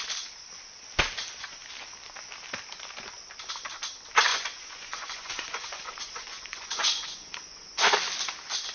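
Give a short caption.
A long-pole harvesting sickle (egrek) jerked against oil palm frond stalks in the crown.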